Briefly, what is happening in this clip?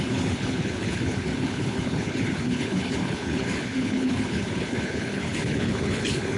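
Covered hopper wagons of a slow freight train rolling past, their wheels clacking over the rail joints with a steady rumble.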